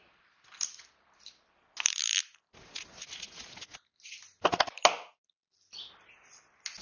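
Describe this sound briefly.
Small metal carburetor parts and hand tools clinking, scraping and rattling as the carburetor is taken apart. The sounds are short and irregular, with silent gaps between them.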